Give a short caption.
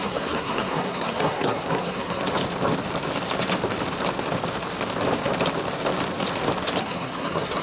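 Rain falling on a car roof: a steady, dense patter of drops hitting the metal.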